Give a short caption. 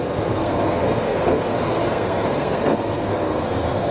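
Steady running noise of a moving vehicle: an even engine and road rumble with a few faint clicks.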